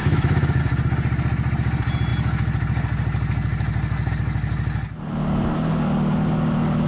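CFMoto CForce 1000's V-twin engine running, heard close at the CVT clutch cover with a rapid even pulse; faint metallic noises from the clutch area come from a failing clutch bearing. About four and a half seconds in it switches to the ATV riding along, engine running steadily.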